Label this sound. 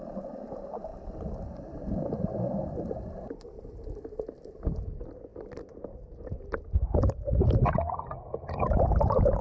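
water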